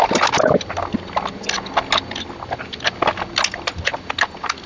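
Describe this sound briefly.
Steel parts of a machine skate clicking and clinking as they are handled and fitted together on a steel workbench: a string of sharp, irregular metal clicks and taps.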